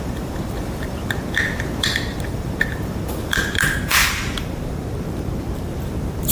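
Plastic Alfa Romeo wheel centre cap being pressed by hand into the alloy wheel's hub: a series of sharp plastic clicks and snaps, the loudest about three and a half seconds in.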